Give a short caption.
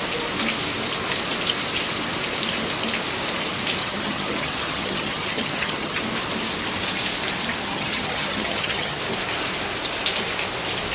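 Heavy rain falling steadily, a dense even hiss of rain on roofs and floodwater.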